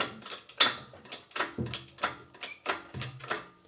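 Hand-pumped hydraulic engine hoist taking up the weight of a machine saddle: a run of clacks and knocks, about three a second, with a couple of short low creaks.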